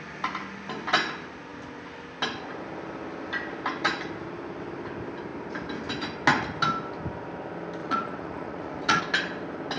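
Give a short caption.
Metal-on-metal hammering and tool clinks at a dump truck's rear wheel brake: dozens of sharp, irregular strikes, some ringing briefly, over a steady low hum.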